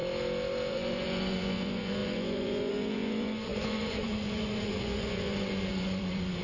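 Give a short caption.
Ford Anglia special saloon race car's engine running hard, heard from inside the stripped cockpit.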